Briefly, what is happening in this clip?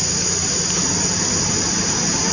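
Steady, high-pitched drone of a chorus of insects, slowly growing a little louder.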